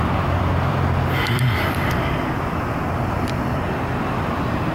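Outdoor background noise: a steady hiss with a low droning hum that ends after a brief louder swell about one and a half seconds in, with a few faint high ticks.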